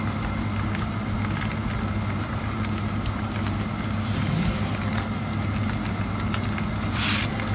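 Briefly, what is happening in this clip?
Frozen paratha sizzling gently in a little oil on a tawa over a low flame, pressed now and then with a silicone spatula.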